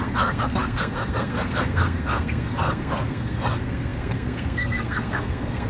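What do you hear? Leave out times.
White ducks feeding on feed scattered on the ground, giving short calls now and then, with many quick clicks throughout.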